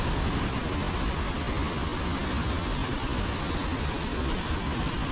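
Devi's Fall waterfall in heavy flow: a loud, steady, deep rush of falling water.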